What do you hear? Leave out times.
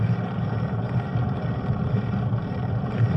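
Steady, loud wind and road rumble on the microphone of a camera riding along on a bicycle.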